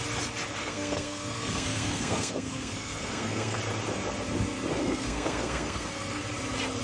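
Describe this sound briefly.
Pet blow dryer blowing a steady, loud rush of air through its hose and brush nozzle, with the motor humming underneath, as it dries a wet dog's coat after a bath.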